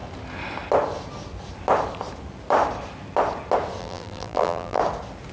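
Chalk writing on a chalkboard: about seven sharp taps, unevenly spaced, as each stroke of chalk strikes the board.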